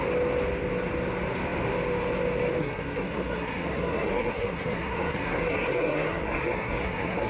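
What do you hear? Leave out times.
Passenger train running, heard from inside the carriage: a steady rumble of wheels and running gear with a constant hum.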